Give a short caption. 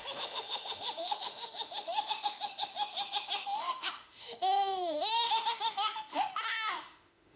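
A person laughing hard, high-pitched, in a long run of quick, even pulses.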